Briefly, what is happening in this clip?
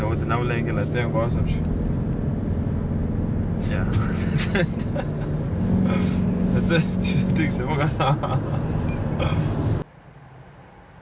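Steady low drone of road and engine noise inside a moving car's cabin.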